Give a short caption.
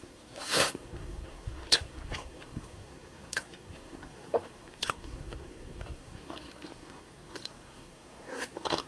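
Close-miked mouth sounds of a person eating fried egg and Indomie Mi Goreng stir-fried instant noodles: wet chewing clicks.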